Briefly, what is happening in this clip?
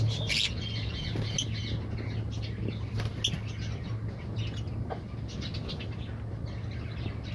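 Lovebirds chirping: short, sharp calls come at irregular intervals, with a few louder ones standing out, over a steady low hum.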